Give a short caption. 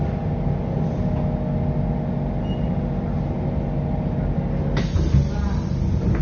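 Inside an SMRT C651 metro car: the steady running hum of the train, with a few steady whining tones, as it slows and stops.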